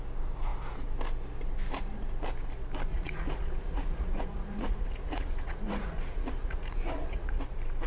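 A person chewing a mouthful of stir-fried cabbage and rice close to the microphone, about two chews a second, over a steady low hum.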